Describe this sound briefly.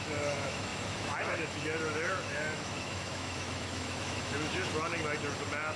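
Dodge crew cab truck's carbureted V8 running poorly, with a steady low drone, because of a bad vacuum leak that keeps it from holding an idle on its own.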